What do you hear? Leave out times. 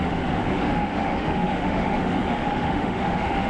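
Prague Metro 81-71M train running through a tunnel with steady wheel and track rumble.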